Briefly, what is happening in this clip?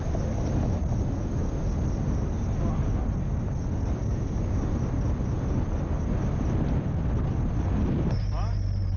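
Pickup truck driving along a gravel road, a steady low engine hum with road noise.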